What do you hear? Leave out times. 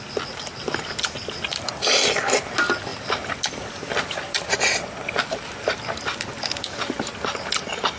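Eating sounds: biting and chewing cooked water snake meat.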